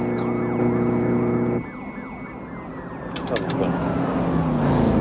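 Car chase soundtrack: pursuit car engines running hard under a wailing police siren, whose pitch slowly falls in the second half. The sound changes abruptly about two seconds in, and a quick run of sharp clicks comes a little after three seconds.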